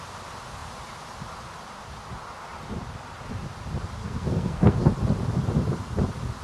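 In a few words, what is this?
wind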